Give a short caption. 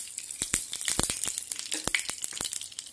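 Oil sizzling and crackling in the cups of a hot appam pan as it is greased, with a spoon scraping and clicking on the metal.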